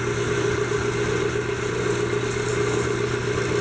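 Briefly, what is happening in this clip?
Homemade wood lathe, driven by a washing-machine motor, running with a steady hum as a chisel cuts the spinning wooden workpiece.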